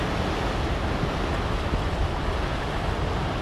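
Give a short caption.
Sea surf washing over a rocky shoreline, a steady rushing wash, with wind buffeting the microphone.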